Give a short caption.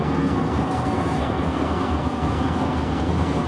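Tram running on street track, heard from the driver's cab: a steady rolling rumble with a traction-motor whine that rises and falls in pitch several times as the tram speeds up and slows.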